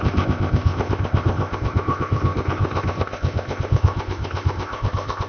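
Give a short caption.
Royal Enfield Classic 500's air-cooled single-cylinder engine idling in neutral with a steady, even thumping beat. The engine is warmed up to operating temperature.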